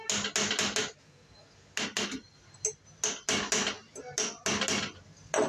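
Hammer blows on the top end cover of a 0.75 kW submersible pump motor, knocking it down into the metal motor casing to close the motor. Sharp metal strikes come in quick runs of three or four with short pauses between them.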